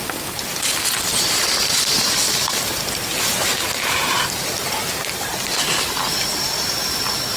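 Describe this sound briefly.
Dry fallen leaves and twigs rustling and crackling as someone moves through the leaf litter.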